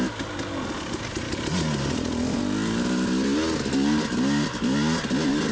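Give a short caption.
Two-stroke dirt bike engine under way on a trail, its revs climbing and dropping again and again as the rider opens and closes the throttle and shifts.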